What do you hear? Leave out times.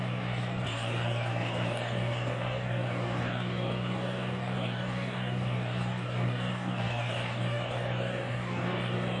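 Tractor engine running steadily as the tractor drives along, a low even drone that holds one pitch throughout.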